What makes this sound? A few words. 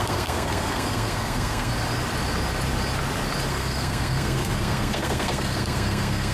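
insects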